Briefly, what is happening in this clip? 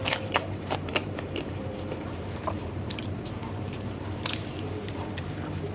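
Close-miked eating.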